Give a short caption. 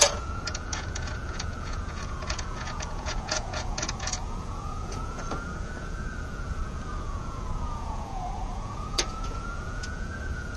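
Emergency-vehicle siren wailing.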